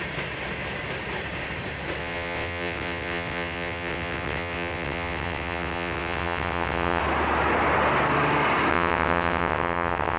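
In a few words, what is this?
freight train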